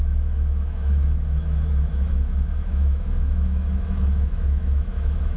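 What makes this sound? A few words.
aircraft cockpit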